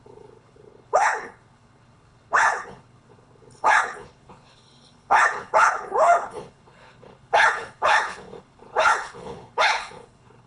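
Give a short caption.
Miniature schnauzer barking repeatedly, alert barks at another dog outside the window, some single and some in quick runs of two or three.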